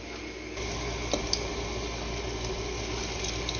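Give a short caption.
Urad dal batter rounds shallow-frying in oil in a nonstick pan: a steady sizzle with scattered crackles.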